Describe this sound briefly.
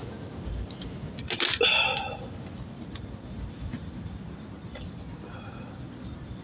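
Sharp cracks of shots at a row of cans and bottles, spaced out and irregular.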